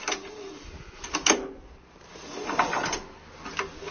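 Recoil starter of a Denzel generator's 420 cc engine pulled several times with the ignition off, turning the engine over. The rope rasps and the starter clicks in groups about a second apart. The engine turns freely after reassembly.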